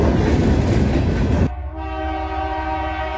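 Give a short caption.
Freight cars rolling past with a heavy rumble and clickety-clack.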